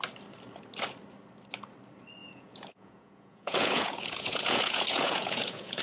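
Crinkling of a plastic cereal-bag liner and rattling of Cap'n Crunch pieces as a hand digs into the bag. There are a few scattered clicks at first, then a dense crackling burst from about four seconds in that lasts a couple of seconds.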